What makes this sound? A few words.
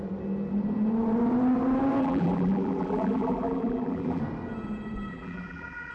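siren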